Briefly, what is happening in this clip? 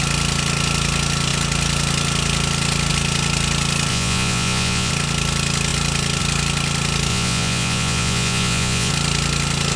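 The small gas engine on a 25-gallon sprayer cart starting up.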